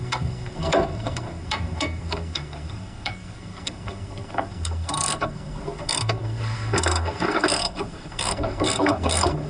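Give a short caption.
Hand ratchet wrench clicking in quick runs of short strokes, tightening the nut on a truck's sway bar end link.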